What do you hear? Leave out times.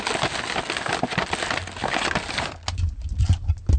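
Shopping bags rustling and crinkling as they are handled.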